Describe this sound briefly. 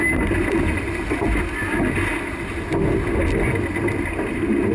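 Wind buffeting the microphone and water rushing past a sailboat heeled hard and driving through rough water, with spray hitting the deck and several sharp knocks.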